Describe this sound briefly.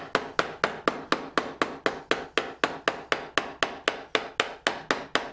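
Mallet rapidly tapping a carving gouge into a wooden block, hollowing out a small carved boat hull.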